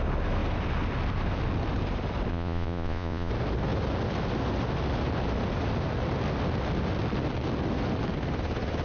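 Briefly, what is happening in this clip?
Steady, loud helicopter noise: the rotor and turbine din mixed with rushing wind.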